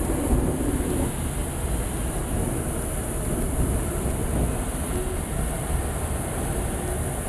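Indian Railways WP-class steam locomotive heard from inside its cab while running: a steady, loud rumble of the engine and wheels with a steady high hiss over it.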